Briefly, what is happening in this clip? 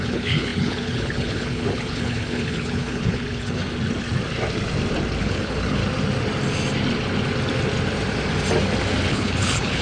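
Boat engine running steadily under water rushing along the hull.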